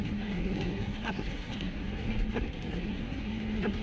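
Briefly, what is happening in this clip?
Inside a car's cabin in the rain.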